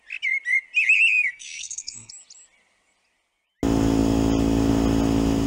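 Birdsong: a quick run of chirps and trills lasting about two and a half seconds, then fading away. About three and a half seconds in, it cuts suddenly to the steady running of a Yamaha WR125X's single-cylinder engine on the move, with a rush of wind noise.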